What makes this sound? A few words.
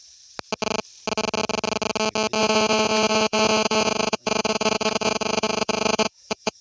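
insects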